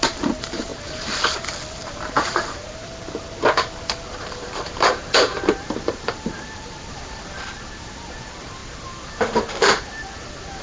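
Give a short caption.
A sealed trading-card box being unwrapped and opened by hand: crinkling plastic wrap and a scattered series of clicks and taps from the box and its lid.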